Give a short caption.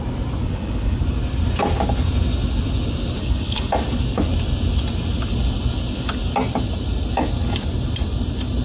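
Sharp, irregular clicks and clinks of a ratchet, socket extension and hand working down on a minivan V6's front spark plugs, about ten of them spread across the stretch.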